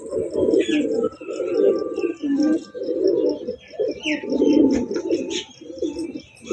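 Domestic pigeons cooing: low, repeated coos following one another almost without pause, with a few faint higher chirps above them.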